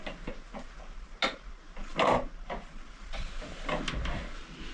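A few light clicks and knocks, the loudest about two seconds in.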